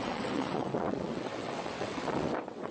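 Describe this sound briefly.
Wind buffeting the microphone in uneven gusts, over road noise from moving along a paved-stone street.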